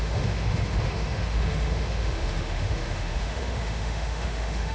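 Wind buffeting the microphone: a steady, fluttering low rumble with an even hiss over it.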